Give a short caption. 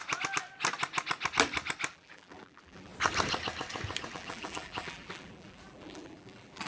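Airsoft guns firing in rapid full-auto bursts, each a fast even rattle of shots.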